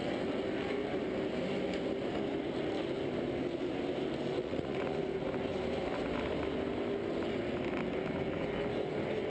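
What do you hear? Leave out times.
Race car engine idling steadily, heard from a camera mounted on the car.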